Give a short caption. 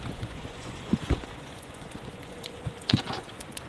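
Stew sizzling in a cast iron skillet over a campfire grill, with a wooden spoon stirring, knocking and scraping against the pan.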